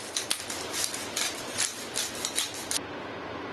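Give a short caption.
Hand pepper mill grinding black pepper over a raw steak.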